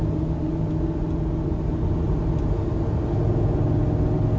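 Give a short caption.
Chevrolet Silverado 3500 pickup cruising, heard from inside the cab: a steady engine hum over tyre and road rumble.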